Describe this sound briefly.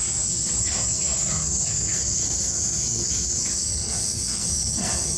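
A steady, high-pitched midsummer insect chorus, with a constant low rumble underneath.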